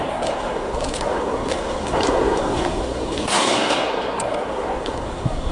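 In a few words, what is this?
gunshot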